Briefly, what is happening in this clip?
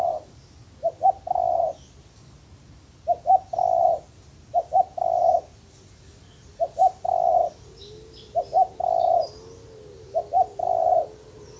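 Spotted doves cooing.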